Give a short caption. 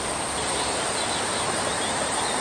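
Summer rain shower falling on grass, with wind.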